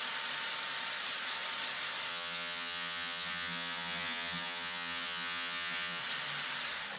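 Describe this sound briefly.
Cordless drill spinning a bristle-backed sanding flap wheel with 400-grit sandpaper strips against a rough wooden batten: a steady whir with a high whine and the hiss of the abrasive on the wood.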